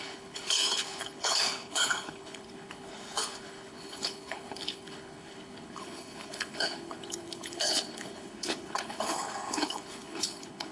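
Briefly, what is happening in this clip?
A spoon and other utensils clink and scrape against ceramic bowls during a meal. The clinks are short and sharp, come at irregular intervals, and have brief pauses between them.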